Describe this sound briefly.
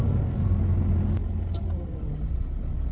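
Concrete mixer truck's diesel engine running under way, heard from inside the cab.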